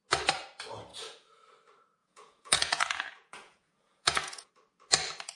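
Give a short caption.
Thrown plastic push pins thunking and tapping as they land, about twenty short hits at irregular intervals.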